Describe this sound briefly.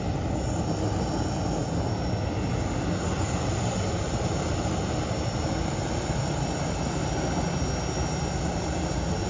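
Small gas-turbine jet engine with afterburner running steadily at low turbine speed.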